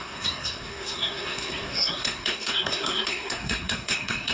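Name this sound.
arc welder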